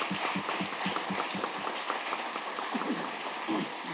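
Audience applauding, with one pair of hands close by clapping fast and evenly, about six claps a second, through the first half.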